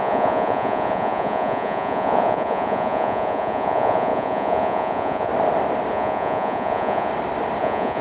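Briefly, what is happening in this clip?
Steady running noise of an E5 series Shinkansen heard from inside the passenger car while it runs through a tunnel.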